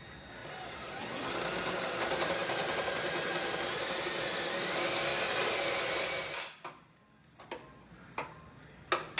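Cordless power tool spinning a bolt in a car's engine bay: a steady motor whine that builds up, rises slightly in pitch and cuts off suddenly, followed by a few sharp metal clanks from a hand wrench near the end.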